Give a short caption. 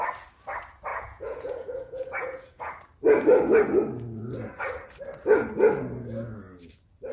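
A dog barking and whining.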